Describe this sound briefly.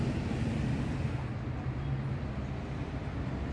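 Busy city street sound: car traffic running past with people talking.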